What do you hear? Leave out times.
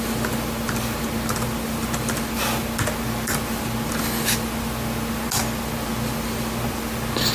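Typing on a computer keyboard: scattered soft key clicks.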